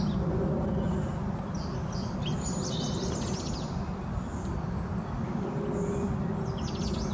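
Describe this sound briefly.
Small songbirds singing short, fast trilled phrases several times over a steady low background rumble.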